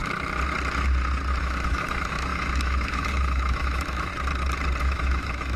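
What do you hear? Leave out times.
Onboard sound of a racing go-kart's engine running hard around a dirt oval.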